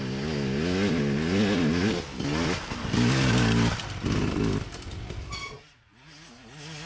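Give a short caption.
Dirt bikes racing past one after another, their engines revving hard, the pitch rising and falling with throttle and gear changes.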